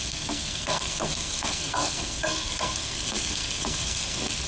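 Sliced onions and shallots sizzling in hot oil in a nonstick wok while a wooden spatula stirs them, scraping and knocking against the pan about twice a second over a steady hiss.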